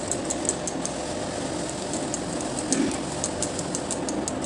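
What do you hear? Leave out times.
Coarse dry-fruit laddu mixture crackling and rustling as it is squeezed and rolled by hand, with light scrapes against the steel plate: a run of quick, irregular small clicks over a steady background hum.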